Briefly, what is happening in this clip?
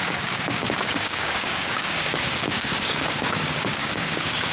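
Steady rainfall on dense foliage: an even hiss with many individual drops striking close by.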